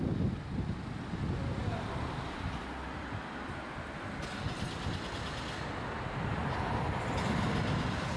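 Outdoor ambience: wind gusting on the microphone over steady road-traffic noise, the traffic growing louder in the second half.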